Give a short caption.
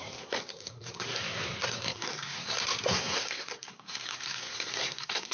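Bubble wrap being pulled open and crinkled by hand, in a dense, continuous rustle.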